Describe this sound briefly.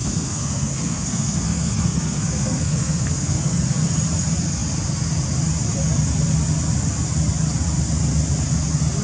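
Steady, high-pitched insect chorus droning without a break, over a low steady rumble.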